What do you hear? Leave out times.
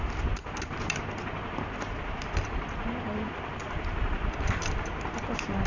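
Hands handling a cardboard box: small scattered clicks, taps and rustles of fingers and a tool on the cardboard and its tape.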